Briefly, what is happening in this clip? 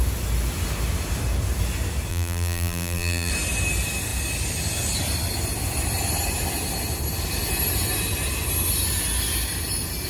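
Freight train cars rolling past at close range.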